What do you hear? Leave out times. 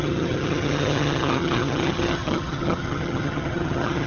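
Dirt bike engine running under the rider, revving up and down again and again as it rides a rough trail, with scattered clattering knocks from the bike over the ground.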